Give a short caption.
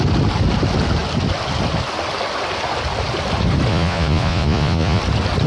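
Rocky mountain stream running over boulders: a steady rush of water.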